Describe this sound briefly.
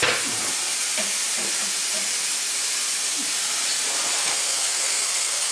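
Plasma cutter cutting steel on a truck axle: a steady hiss.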